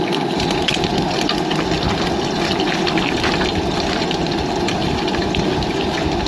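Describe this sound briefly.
Eggs frying in a nonstick pan on a camp stove, with a steady burner hiss and sizzle under everything.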